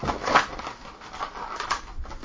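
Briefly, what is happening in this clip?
Foil-wrapped trading card packs crinkling as they are handled and stacked, with a few light knocks as packs and the cardboard box are set down and moved.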